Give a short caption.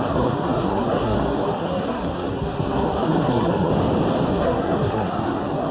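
Lake Michigan surf breaking on a sandy shore.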